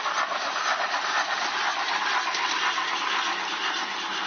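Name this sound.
model train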